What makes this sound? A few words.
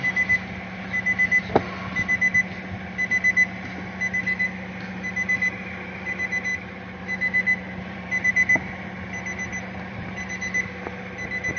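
car warning chime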